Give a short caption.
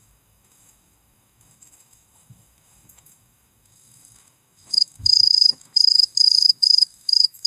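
Cricket chirping.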